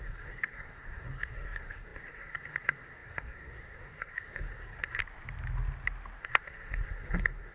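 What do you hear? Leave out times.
Wind rumbling on the microphone in uneven gusts.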